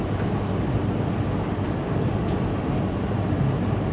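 Steady room noise: an even hiss over a low hum, with a couple of faint ticks about two seconds in.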